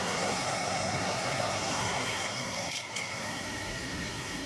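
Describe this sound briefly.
Steady rushing din of a barbecue restaurant.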